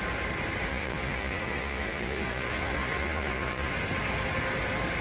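Steady city street traffic noise: a continuous low rumble of passing vehicles, with a faint click about a second in.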